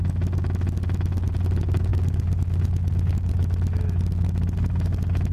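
Robinson R22 helicopter in flight, heard from inside its cabin: the piston engine and rotors make a loud, steady low drone with a fast, even pulsing.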